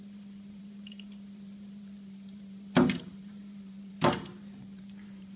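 A bird striking the window glass with its beak: two sharp knocks about a second and a half apart, over a steady low hum.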